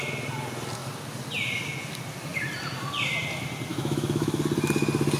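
A motorcycle engine running, its low pulsing hum growing louder from about three and a half seconds in as it approaches. Over it, a bird gives short high calls every second or two, each dropping in pitch onto a held note.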